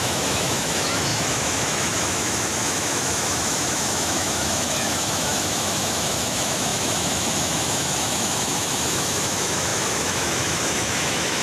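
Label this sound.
waterfall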